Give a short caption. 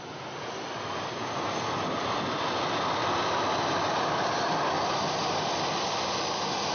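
Boeing 737-800's CFM56 jet engines spooling up for takeoff.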